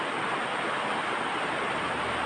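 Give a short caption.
A loud, steady rushing noise, even and unbroken.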